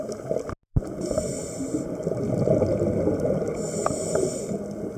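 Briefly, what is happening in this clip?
Scuba diver breathing through a regulator underwater.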